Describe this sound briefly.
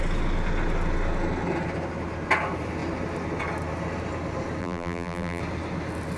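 Ammann single-drum vibratory roller's diesel engine running while compacting, with a steady deep hum.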